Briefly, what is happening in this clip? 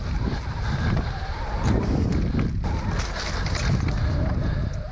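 Electric mountain bike (Santa Cruz Bullit) ridden hard down a rough trail: tyre roar and rattling from the bike under heavy wind noise on the microphone.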